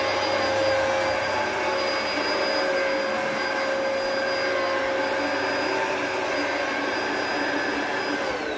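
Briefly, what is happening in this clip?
Dyson DC01 upright vacuum cleaner running steadily with a high motor whine.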